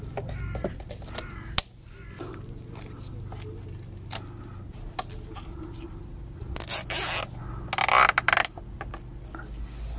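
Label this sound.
cable tie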